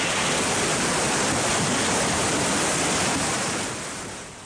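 Steady rushing roar of a muddy mountain river in full flood, fading away near the end.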